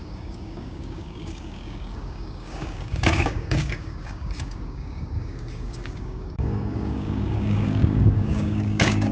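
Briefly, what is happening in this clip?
BMX bike rolling on concrete.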